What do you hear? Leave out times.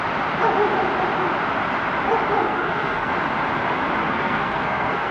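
Steady distant traffic noise, with two short animal calls standing out over it.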